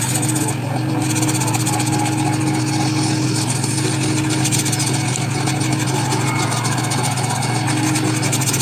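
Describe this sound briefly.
Graphite pencil shading on paper: a faint steady scratching with brief pauses, over a low steady hum.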